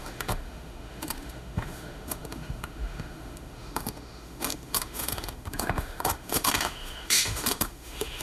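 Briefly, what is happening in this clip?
Irregular small clicks and clatters: a fidget spinner and its loose metal bearings being handled close to the microphone.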